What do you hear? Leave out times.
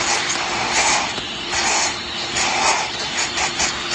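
Vacuum cleaner running, its hose nozzle sucking up metal drilling filings from a freshly drilled bolt hole in a chainsaw engine case.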